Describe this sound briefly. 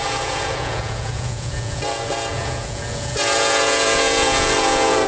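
Norfolk Southern EMD SD70ACE diesel locomotive sounding its air horn in about eight blasts as it approaches, with the last and loudest blast as it comes alongside. Under the blasts, the low rumble of the locomotive and train grows louder.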